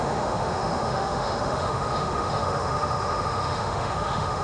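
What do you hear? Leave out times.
Jet engines of a Boeing 777-300ER on final approach, heard from the ground: a steady low rumble.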